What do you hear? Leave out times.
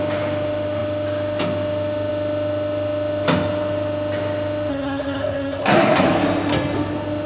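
Ormac shoe lasting machine running.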